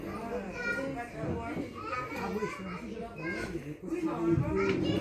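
Children's voices: chatter and calls of children playing, rising louder near the end.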